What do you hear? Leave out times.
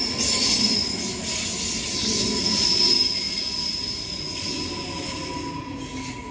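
Queensland Rail NGR electric train pulling slowly into the platform under braking, its wheels or brakes squealing high in waves over a steady electric whine.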